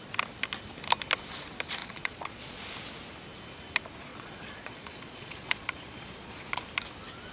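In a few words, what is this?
twigs and leaves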